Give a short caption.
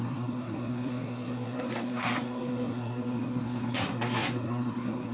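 Pit Boss pellet grill's fan running with a steady hum, with a few short metal knocks and scrapes as a spatula lifts the smoked pork belly off the grill grates onto a cutting board.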